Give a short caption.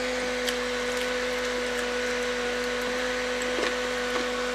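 Small handheld battery fan running with a steady hum. A few faint clicks from eating with the hands.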